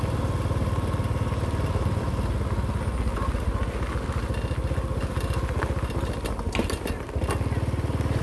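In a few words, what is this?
motorcycle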